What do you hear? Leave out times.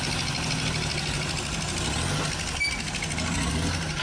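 A 4x4's engine running steadily while the vehicle drives.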